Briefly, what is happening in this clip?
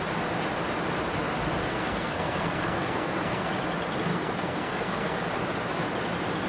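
Heavy rain pouring steadily, an even hiss that does not let up.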